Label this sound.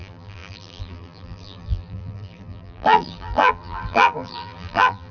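dog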